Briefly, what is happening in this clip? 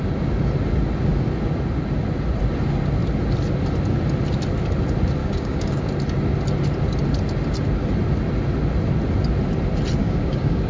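Steady low rumble of a car on the move, with engine and road noise and an even hum.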